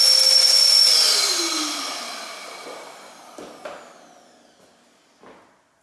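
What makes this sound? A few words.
texture sprayer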